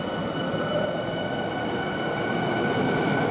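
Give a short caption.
Yokohama Minatomirai Railway Y500 series electric train pulling out of the station: its traction motors whine in several tones that rise in pitch as it accelerates, over the steady rumble of the cars running past.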